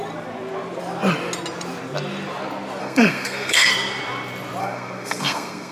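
Metal clink of a cable machine's weight stack and handles, sharp and ringing, loudest once just before the four-second mark. Around it the lifter makes a few short, falling sounds of effort, over a steady low hum.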